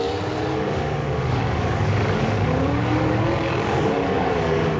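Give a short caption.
Engines of several full-size demolition derby cars running and revving together, their pitches rising and falling as the cars accelerate and maneuver.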